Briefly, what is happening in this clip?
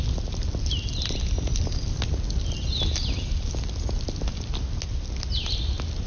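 Log campfire crackling.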